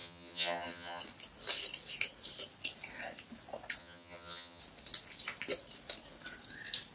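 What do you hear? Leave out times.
Close-miked eating sounds: a man biting meat off a chicken drumstick and chewing it with rice and curry, short scattered crackles and mouth clicks.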